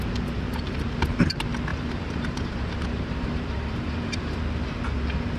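Scattered metallic clicks and clinks of a wrench working a fitting under a truck's transmission, with a sharper knock about a second in and a quick run of clicks near the end, over a steady low shop hum.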